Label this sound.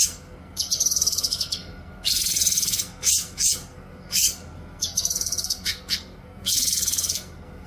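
leafbird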